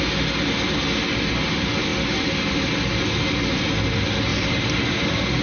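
Steady sizzle of chicken pieces deep-frying in a large karahi of hot, vigorously bubbling oil, over a continuous low rumble.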